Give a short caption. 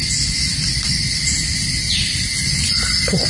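Steady high-pitched insect chorus buzzing without a break.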